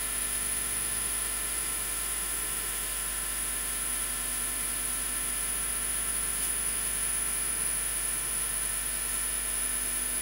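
Steady electrical hum with a constant high-pitched whine on the recording line, unchanging throughout.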